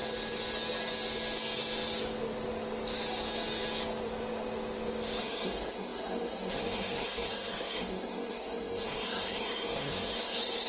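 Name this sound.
arthroscopic shaver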